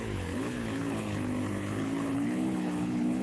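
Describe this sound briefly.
Kawasaki dirt bike on a snowbike track conversion, its engine running hard under throttle as it climbs through snow. The engine note rises and falls with the throttle.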